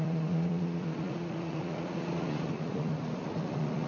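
Mercedes-Benz 180E's engine pulling under acceleration down a straight, heard from inside the car over wind and tyre noise. The steady engine note breaks up about three seconds in.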